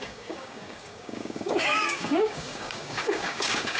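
Short wavering, meow-like vocal calls that bend up and down in pitch. They begin with a buzzing creak about a second in, and a few sharp clicks come near the end.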